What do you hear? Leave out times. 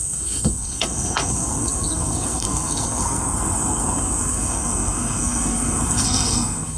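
A steady, high-pitched chorus of insects, with a few sharp knocks of a knife on a bamboo cutting board.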